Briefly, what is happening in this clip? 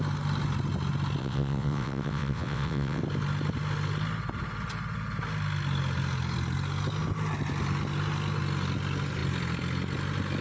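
Tractor engine running steadily under load while ploughing a field, its pitch shifting a little as the load changes.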